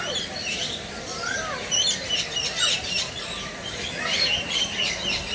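A chorus of many small birds chirping, with short, quick, overlapping calls that grow busier from about one and a half seconds in.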